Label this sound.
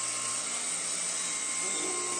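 vacuum cleaner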